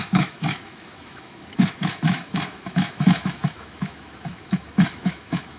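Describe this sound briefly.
Quail pecking at bait on a cardboard trap platform.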